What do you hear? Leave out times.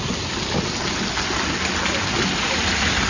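Small garden waterfall, thin streams of water splashing into a rock pool.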